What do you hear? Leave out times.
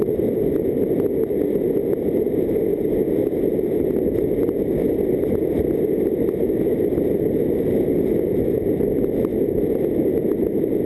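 Car driving steadily, heard as a dull, even rumble of wind and road noise on a camera mounted outside on its bonnet.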